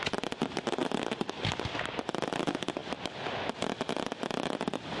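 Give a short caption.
Daytime aerial fireworks: shells bursting overhead.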